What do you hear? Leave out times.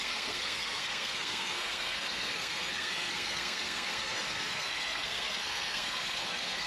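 Band sawmill running steadily, its blade sawing lengthwise through a squared teak beam with a constant high whine over a steady machine noise.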